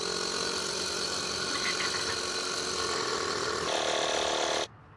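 Small portable tire inflator pump running steadily, pumping air into a low tire. Its tone shifts about four seconds in, and it cuts off abruptly near the end.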